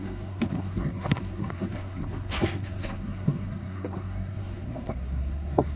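Small glazed ceramic pots being set down on the brick floor of an electric kiln among clay stilts: several light knocks and clicks of fired clay on the kiln floor, over a steady low hum.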